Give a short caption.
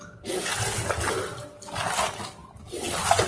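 Hand squeezing and kneading meat chunks with sliced onion and spices in an enamel bowl.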